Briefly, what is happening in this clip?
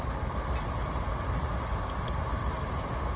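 Steady ride noise inside a VIA Rail passenger coach moving at speed: an even rumble of the train running on the rails.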